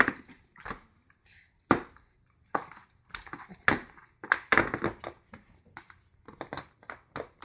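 A plastic Avent sippy cup knocked against a plastic high-chair tray by a baby: a series of irregular sharp knocks, roughly one or two a second.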